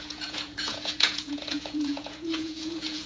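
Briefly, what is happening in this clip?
Light rustling, scraping and small ticks of cardboard packaging being worked loose from the base of a jumping spider Halloween prop.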